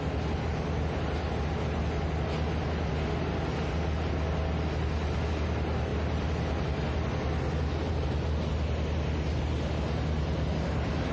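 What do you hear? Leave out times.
Cement plant machinery running with a loud, steady drone: a deep hum under an even rush of noise that does not change.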